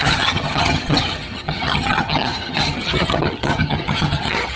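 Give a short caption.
Cardboard packaging being handled and opened.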